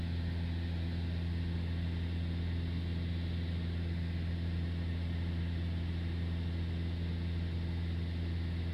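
Steady drone of a propeller airplane's engine inside the cabin: a deep, unchanging hum with overtones.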